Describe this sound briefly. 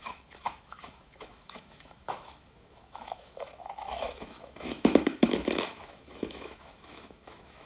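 Bites and chewing of frozen ice chunks coated in buckwheat crumbs.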